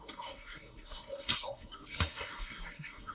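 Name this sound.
kitchenware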